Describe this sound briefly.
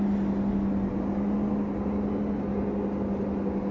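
Ski boat's engine running at a steady pull speed of about 34 mph while towing a slalom water skier, a constant even drone with the rush of water from the hull and wake.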